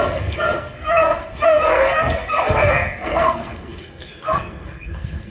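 Hounds baying and yelping in chase, a pack that has game on the move. The calls thin out a little past the middle and pick up again near the end.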